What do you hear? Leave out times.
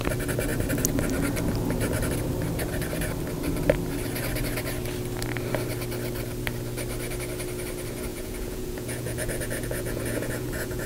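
Coloured pencil scratching on paper in short, repeated shading strokes, darkening small areas of a drawing, over a faint steady hum.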